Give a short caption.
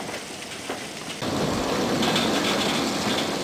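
Hailstones pelting a wooden deck and the trees around it, a dense steady patter of small hits.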